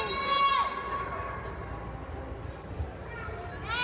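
A young child's high-pitched squeal, held for about a second at the start, over a steady background of crowd chatter.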